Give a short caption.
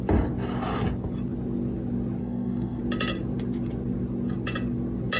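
A metal fork and chopsticks clink lightly against a ceramic plate several times.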